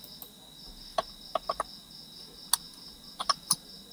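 Computer mouse and keyboard clicks while editing code, a dozen or so short sharp clicks scattered through, the strongest near the end. Underneath is a faint steady, pulsing high-pitched whine.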